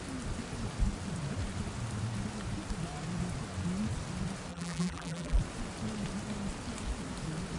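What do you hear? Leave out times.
Steady rain pattering on a window, under a low muffled rumble.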